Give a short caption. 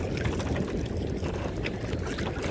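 Steady low wind-and-water noise on a small fishing boat at sea, with scattered light clicks and taps.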